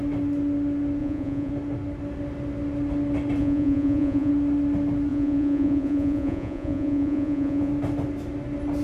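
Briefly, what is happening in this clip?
Sotetsu 8000 series electric train with Hitachi GTO-VVVF control running along the line. A steady whine from the traction drive rises slowly in pitch as the train gains speed, over rumbling wheel and track noise.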